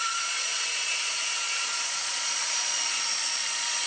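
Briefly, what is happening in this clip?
Portable band saw cutting through steel strut channel.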